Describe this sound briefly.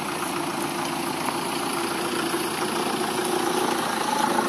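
A heavy truck's diesel engine idling steadily, a constant low running sound under a wide noisy hiss.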